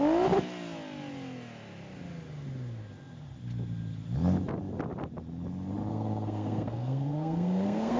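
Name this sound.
car exhaust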